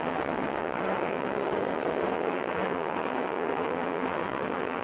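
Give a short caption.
Airliner jet engines running loud and steady.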